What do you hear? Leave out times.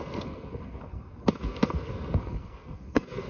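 Aerial fireworks bursting: about five sharp bangs spaced irregularly over a low rumble.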